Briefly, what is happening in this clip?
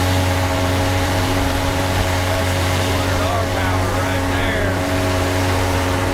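Flat Top paramotor's two-stroke engine and propeller running steadily at cruise throttle.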